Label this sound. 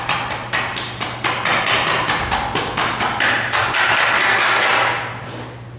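pen on paper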